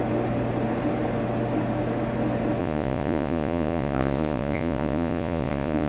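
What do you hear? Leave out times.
Steady low hum with a few held tones over a soft hiss, unchanging throughout.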